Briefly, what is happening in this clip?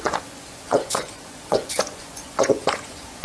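A dog biting and chewing at the wire bars of its pen.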